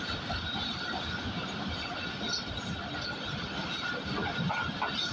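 Passenger trains running at speed on parallel tracks: a steady rumble and clatter of coach wheels on the rails, with a faint steady squeal, heard from an open window of one of the moving trains.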